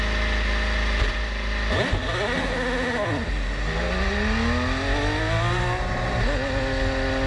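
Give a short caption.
IndyCar's Honda 2.2-litre twin-turbo V6 heard from the cockpit, running with a steady low rumble.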